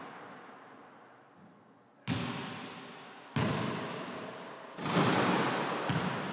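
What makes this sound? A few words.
basketball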